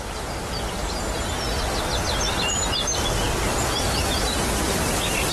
Soundscapes > Nature
A morning recording at Gentleshaw Common, Staffordshire.